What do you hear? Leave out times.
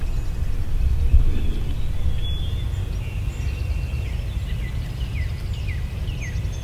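Several songbirds singing and calling over a steady low wind rumble.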